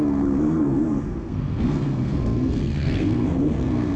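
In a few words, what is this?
dirt bike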